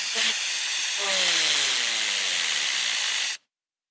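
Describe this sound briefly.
Compressed air from an air-compressor blow nozzle hissing against a spinning fidget spinner, with a whine that slides down in pitch.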